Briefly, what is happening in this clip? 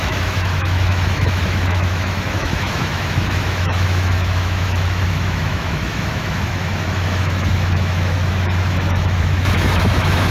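Steady low hum of a harbor cruise boat's engine under a constant rush of wind on the microphone and water.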